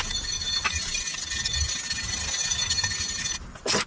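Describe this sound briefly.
Metal car parts and hand tools being handled, scraping and rubbing with a few sharp clanks, as the brake rotor is picked up and worked back toward the front hub.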